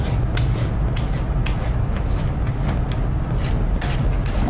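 Colored pencil scratching back and forth on paper in quick strokes, several a second, with a few sharp ticks and rustles of the sheet.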